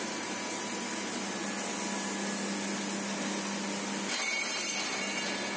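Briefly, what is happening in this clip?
PET bottle blow moulding machine running.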